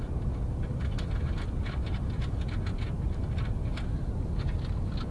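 Ratchet wrench clicking in short runs as 10 mm bolts are run in, over a steady low background rumble.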